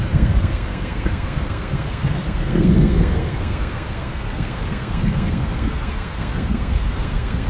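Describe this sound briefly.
Steady rain falling, with low rumbles of thunder that swell and fade a few times.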